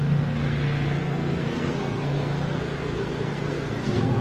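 A lawn mower's engine running steadily, a low even hum.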